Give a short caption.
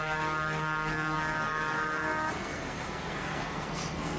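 Diesel truck engine pulling away close by, its pitch climbing several times in steps as it goes up through the gears, getting louder as it passes.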